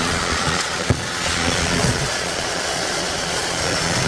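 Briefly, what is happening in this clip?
Miele Triflex HX2 Cat & Dog cordless stick vacuum running steadily while vacuuming the floor.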